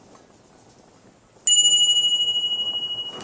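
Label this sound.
bell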